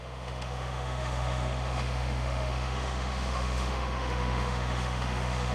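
Takeuchi TB235 mini excavator's diesel engine running steadily as the machine tracks along, growing louder over the first second and then holding steady.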